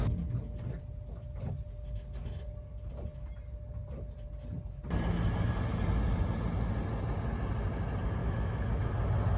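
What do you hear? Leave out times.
High Speed Train (InterCity 125) running into a station: the Class 43 power car's MTU V16 diesel gives a steady low drone over rail noise, growing louder as the train draws near.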